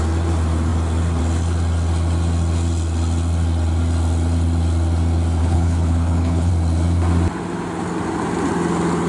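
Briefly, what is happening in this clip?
Heavy diesel truck engines pulling uphill under load as the trucks pass close by, the first being a Hino Ranger FM 320TI tractor-trailer.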